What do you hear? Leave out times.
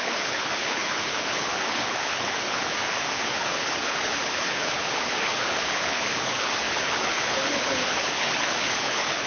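Partly frozen waterfall: falling water rushing steadily into the pool below its ice columns.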